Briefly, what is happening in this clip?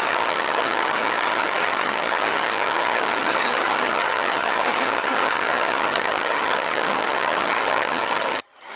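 A shallow stream rushing and burbling over stones, a steady water noise.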